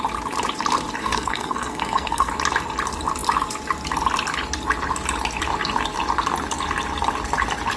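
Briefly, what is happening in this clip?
Water from a toy sink's battery-powered pump faucet trickling and splashing into the plastic basin while a plastic toy brush and carrot are rinsed under it, with the small pump's steady hum underneath.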